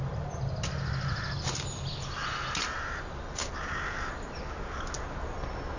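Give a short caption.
Crows cawing several times, with a few sharp knocks among the calls.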